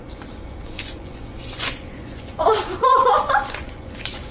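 Paper gift wrapping, stapled shut, rustling and crinkling in short bursts as it is unfolded and pulled open by hand. A woman's voice breaks in briefly about two and a half seconds in, and is the loudest sound.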